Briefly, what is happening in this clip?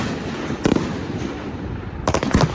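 Aerial fireworks display.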